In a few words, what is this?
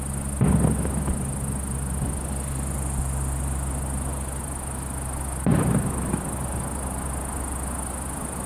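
fireworks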